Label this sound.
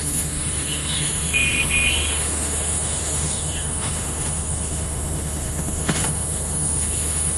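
outdoor ambience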